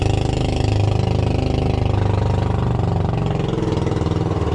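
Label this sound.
boat engine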